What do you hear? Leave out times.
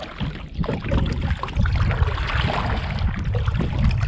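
Canoe being paddled: paddle strokes splashing and water lapping against the hull, with many small splashes and knocks.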